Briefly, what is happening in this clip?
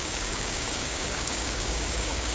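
Steady rain falling: an even, continuous hiss with a few faint, sharper drop ticks now and then.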